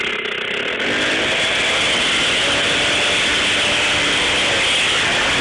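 Small motorcycle engine revving hard as the bike pushes through shallow water, with water splashing. The engine gets louder and rises in pitch about half a second in, then its pitch wavers up and down.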